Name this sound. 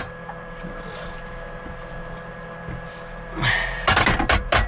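appliance motor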